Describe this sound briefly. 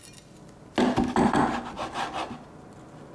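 A large kitchen knife crunching down through a toasted tonkatsu sandwich, toasted bread and crisp breaded pork cutlet, onto a wooden chopping board.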